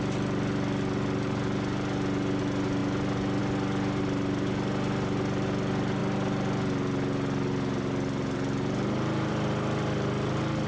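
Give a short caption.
Honda four-stroke lawn mower engine catching right away and running, its speed shifting a few times.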